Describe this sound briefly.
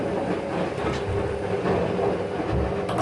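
Washing machine running: a steady mechanical hum with occasional clicks and knocks.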